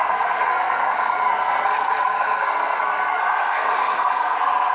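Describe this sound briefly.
Zimo sound decoder in a Dapol O-gauge AEC railcar model playing a steady diesel railcar engine sound, adapted from Zimo's 'Schienen-LKW' (rail lorry) sound project, through the model's small speaker while the railcar runs along the track.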